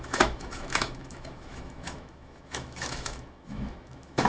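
Plastic shrink wrap being torn off a sealed hobby box of baseball cards and the cardboard box opened and handled: a series of sharp crackles and taps, the loudest about half a second in and another near the end.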